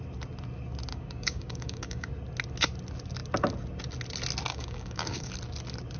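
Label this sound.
card pack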